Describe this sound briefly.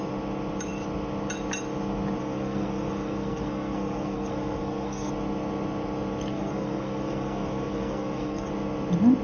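A fork and knife clinking and scraping now and then on a plate of noodles and boiled eggs, with chewing, over a steady humming drone with several pitched tones.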